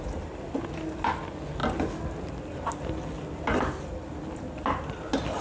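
A spatula stirring fried chicken pieces through onions and sauce in a cooking pan, scraping and knocking against the pan about six times, over a low sizzle of frying.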